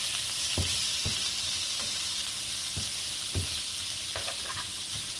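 Diced sausage, onion and capsicum sizzling in a frying pan with a steady hiss, while a slotted metal spatula stirs them, scraping and knocking against the pan several times.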